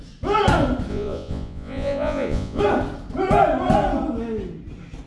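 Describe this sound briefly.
Boxing gloves striking focus mitts, a few sharp slaps.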